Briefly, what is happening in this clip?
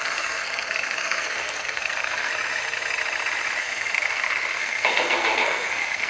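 Radio-controlled toy M1A1 Abrams tank driving on asphalt: a steady mechanical whir and rattle from its drive and tracks. There are two short louder bursts and a few brief cut-outs.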